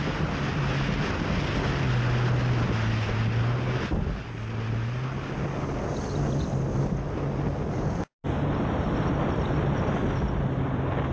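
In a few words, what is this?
jet ski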